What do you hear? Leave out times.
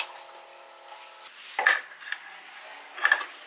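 Pine door-frame pieces and panel being handled and fitted together on a wooden workbench: a string of wooden clicks and taps.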